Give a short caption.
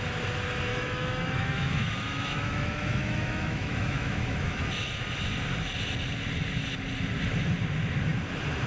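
Honda CBR600RR sport bike's inline-four engine running at a steady road speed under heavy wind rush on the microphone. The engine note rises and falls a little through the bends.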